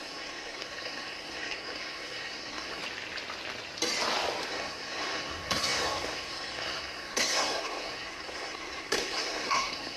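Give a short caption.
Chicken and potato curry sizzling in an aluminium kadai, with a metal spatula scraping and clattering against the pan now and then as it is stirred.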